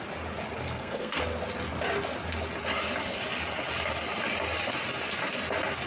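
Taro stolons sizzling in hot oil in a non-stick frying pan as a slotted spatula stirs them and the freshly added mustard paste, with several sharp scrapes and taps of the spatula against the pan. The sizzle grows a little stronger about halfway through.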